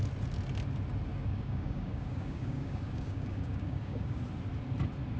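2018 Nissan Frontier's V6 engine running, a steady low rumble heard from inside the cab. One or two short clicks come near the end, as the gear selector goes into reverse.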